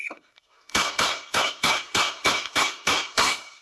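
A shot timer's start beep, one steady high tone about half a second long. About a second later a 9 mm production-division pistol fires about nine shots in quick succession, roughly three a second, in an IPSC stage run from a table start.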